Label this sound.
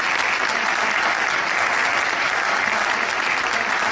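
applause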